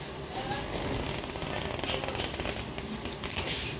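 Sheets of flipbook paper being handled, rustling softly, with one sharp click about three and a half seconds in.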